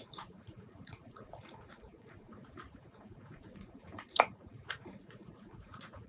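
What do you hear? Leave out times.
Close-miked mouth sounds of someone eating soft, creamy mini durian flesh: irregular wet smacks and sticky clicks of chewing.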